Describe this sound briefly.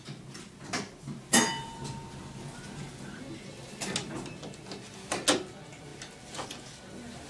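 Elevator car running with a low steady hum, broken by irregular metallic clunks and rattles.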